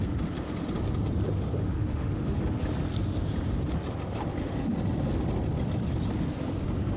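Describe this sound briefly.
Boat motor running steadily under way, with wind rushing over the microphone.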